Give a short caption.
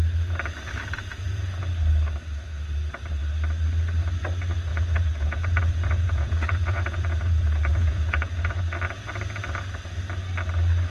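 Suzuki SJ413's 1.3-litre four-cylinder engine running steadily at low speed as the 4x4 crawls over rough, rooty ground. The engine is the loudest thing, with scattered knocks and rattles from the body and running gear over the bumps.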